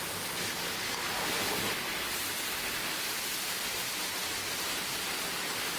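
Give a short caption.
Mutton pieces sizzling in hot oil in a large steel kazan as a ladle stirs them, a steady loud hiss.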